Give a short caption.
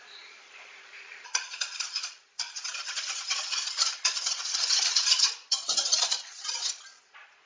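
A wire whisk beating a thin egg-and-milk mixture in a stainless steel bowl.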